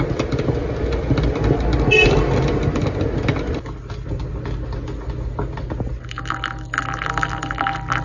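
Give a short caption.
Butterbur root tea bubbling at the boil in a glass pot.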